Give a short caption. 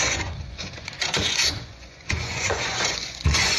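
Plastic scraper scraping thick frost off a freezer's walls and shelf, in rapid repeated strokes with brief pauses between runs.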